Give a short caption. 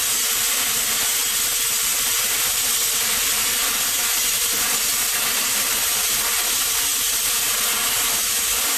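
Plasma cutter cutting 1/8-inch steel plate.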